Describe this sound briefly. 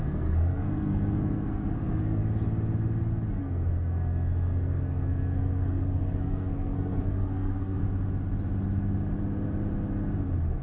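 Mercedes-Benz Citaro Facelift city bus engine and automatic gearbox, heard from on board, pulling up through gear changes with the engine note stepping in pitch in the first part.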